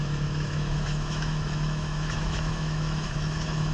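ATV engine running steadily while under way, a constant low drone at an even pitch.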